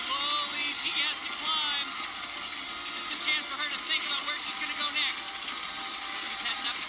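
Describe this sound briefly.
Excited, high-pitched voices shouting and yelling in short bursts throughout, over a steady background noise.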